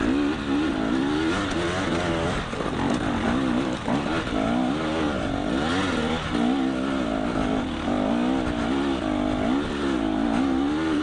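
Single-cylinder two-stroke engine of a 2022 KTM 250 XC TPI dirt bike revving up and down over and over as the throttle is worked, its pitch rising and falling every second or so.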